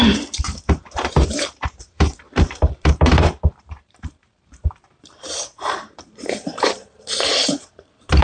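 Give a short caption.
Close-miked eating by hand: chewing and mouth smacks, mixed with fingers squishing rice and scraping on a stainless steel tray, in irregular clusters of short sounds with several dull thumps.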